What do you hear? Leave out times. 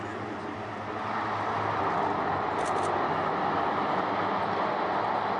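Airbus A400M's four Europrop TP400-D6 turboprops running with their eight-bladed propellers in reverse pitch, the aircraft reversing along the runway under its own power.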